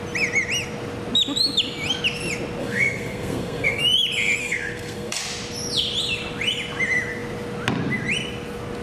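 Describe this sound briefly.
Bird-like chirping and whistled calls: many short notes gliding up and down, repeated throughout, over a steady hum, with a few sharp knocks.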